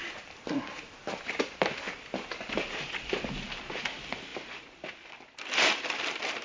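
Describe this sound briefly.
Handling noise as a car bonnet is carried and set down on a paint stand: scattered light knocks and a rustling, crinkling covering.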